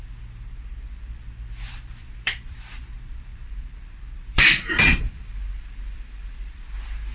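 Shot from a BSA Ultra SE air rifle sending a light lead-free .177 pellet into a one-inch decking board: two sharp cracks about half a second apart, the second with a brief ringing tone.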